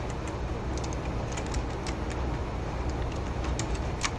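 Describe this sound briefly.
Steady low hum of background noise.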